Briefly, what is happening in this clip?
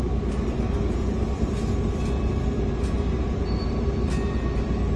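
Inside a city bus under way: a steady low rumble of engine and road noise, with faint small rattles and clicks from the cabin.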